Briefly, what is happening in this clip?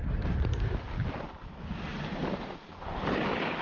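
Skis scraping and chattering through turns on hard, dry snow, with wind rushing over the helmet-mounted microphone.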